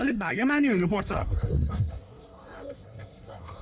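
Goose honking loudly for about two seconds, a wavering, nasal call, followed by fainter short bird calls.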